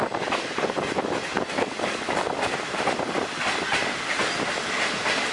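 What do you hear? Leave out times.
Passenger train coaches rolling along the track, wheels clacking steadily over the rail joints, with running noise and air rushing in at an open carriage window.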